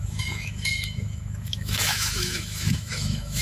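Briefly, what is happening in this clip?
A macaque biting and chewing ripe mango: irregular wet crunching bites and small clicks over a steady low rumble.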